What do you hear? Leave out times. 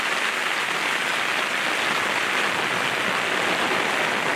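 Heavy thunderstorm rain pouring steadily.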